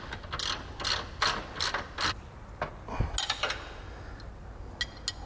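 Socket ratchet clicking through a run of strokes, about two clicks a second, as it tightens an 18 mm radius-rod mounting bolt. A single sharper metallic click follows about three seconds in, then a few lighter quick clicks near the end.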